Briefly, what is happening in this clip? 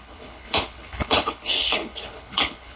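Steel knife and fork clicking against a ceramic plate while cutting a steak: four sharp clicks.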